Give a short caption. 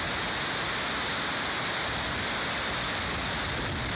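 Mountain stream in spate, swollen with thawing snow: fast white water rushing over rocks in a steady, loud, even rush.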